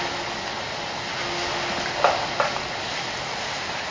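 Steady low background hiss with a faint hum. Two brief soft sounds come a little after two seconds in.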